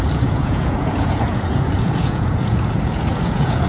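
Steady low rumble of trams and street traffic, with no single distinct event standing out.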